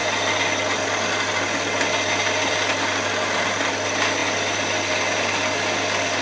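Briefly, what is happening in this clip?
Milling machine spindle running steadily while a small drill bit bores bolt holes into a solid aluminium block: a constant motor hum with a few fixed whining tones.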